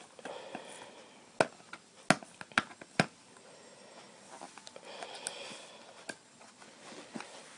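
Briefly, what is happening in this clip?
Hands handling cosmetics packaging: a scattering of sharp, irregular clicks and taps, with faint rustling in between.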